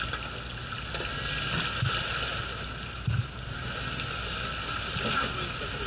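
Suzuki Escudo heard from a distance climbing out of a water-filled pit in snow: a steady hiss of the wheels churning slush and water, with the engine faint underneath and a few soft knocks.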